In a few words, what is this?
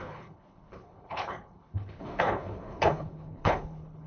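hammer on anvil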